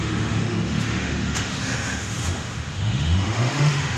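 Toyota Corolla GLi's VVT-i four-cylinder petrol engine idling under the open hood with a steady low hum. About three seconds in, its pitch and loudness rise briefly.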